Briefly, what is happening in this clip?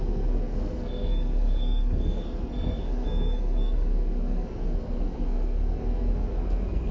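Hong Kong double-decker tram pulling away and running along its rails: a steady low rumble of motor and wheels.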